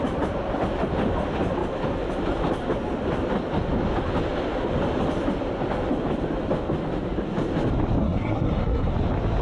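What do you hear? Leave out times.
Metre-gauge train running along the track, a steady rumble with the wheels clicking over the rail joints.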